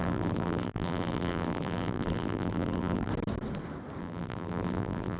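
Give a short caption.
Skis sliding and scraping over packed snow while skiing downhill, with wind rushing over the microphone.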